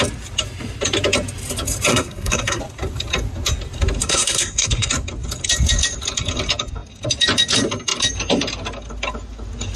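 Hand-operated ratchet clicking in quick, uneven strokes as a pull is tensioned against a car's damaged front end, with a low rumble underneath.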